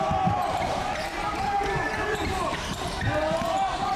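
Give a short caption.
Basketball dribbled on a hardwood court, the bounces echoing in a large gym, over continual voices of players and spectators.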